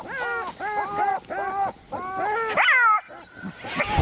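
Black-backed jackal yelping: a quick run of about a dozen short yips that fall in pitch, ending in one higher, louder yelp about two and a half seconds in. A rustling hiss follows near the end.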